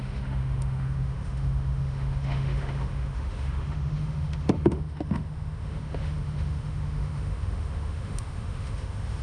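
Small Suzuki 2.5 hp outboard motor idling steadily with a low hum, its pitch stepping up slightly about three and a half seconds in. A short cluster of sharp clicks and knocks comes around the middle.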